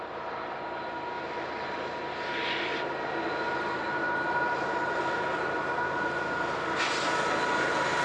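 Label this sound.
diesel locomotive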